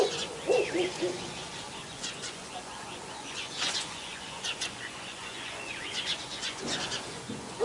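Small birds chirping faintly outdoors, with short, high calls scattered through. A few lower calls or distant voices come just after the start and again near the end.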